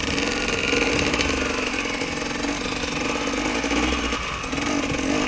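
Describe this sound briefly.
Dirt bike engine running under throttle while ridden across loose sand, its revs rising and falling repeatedly as the rider opens and eases off the throttle.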